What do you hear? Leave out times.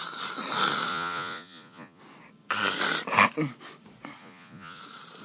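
A person snoring loudly, about four long snores in a row.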